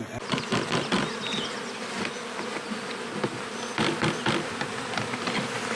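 A honeybee colony buzzes steadily. Over it come hard knocks from the emptied plastic nuc box being handled and knocked against the hive, a quick run of them under a second in and three more about four seconds in.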